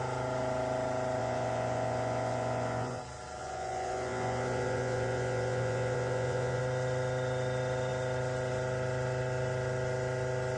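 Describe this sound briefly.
A 2-inch indexable shoulder mill cutting 4140 steel at 1530 RPM, ramping continuously around a rectangular profile.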